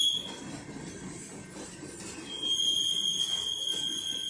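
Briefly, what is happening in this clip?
Covered hopper cars of a freight train rolling past.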